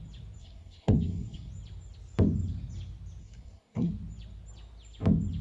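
A large drum struck slowly with a wooden stick, five heavy booming beats about a second and a quarter apart, each ringing down before the next. Birds chirp high in the background.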